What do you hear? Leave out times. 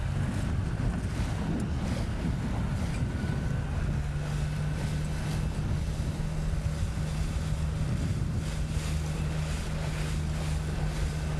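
Umpire motorboat's engine humming steadily under heavy wind buffeting on the microphone and the wash of choppy water.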